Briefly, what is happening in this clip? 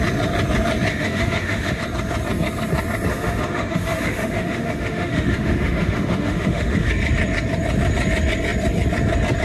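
Diesel-hauled passenger train running at speed, heard from an open coach door: steady noise of wheels on rails and rushing wind.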